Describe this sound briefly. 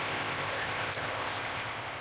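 Steady hum and hiss of a ventilation fan.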